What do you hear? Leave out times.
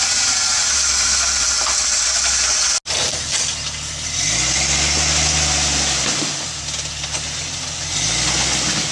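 Rock-crawling Jeep engine idling steadily.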